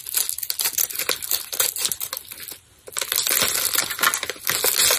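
Plastic packaging crinkling and crackling as it is cut open with scissors and handled, in a quiet run of small crackles that stops briefly about halfway and grows busier afterwards.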